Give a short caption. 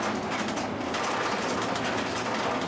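Inside a bus under way: the engine drones steadily under road and tyre noise, its pitch stepping a few times, with light rattling from the cabin.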